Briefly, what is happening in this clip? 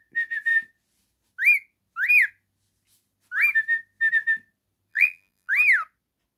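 Cockatiel whistling a repeated tune.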